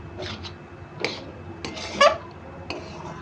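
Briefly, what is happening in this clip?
Metal spatula scraping and clinking against a metal kadai while turning and pressing a thick, crumbly semolina-and-milk dough, in irregular strokes.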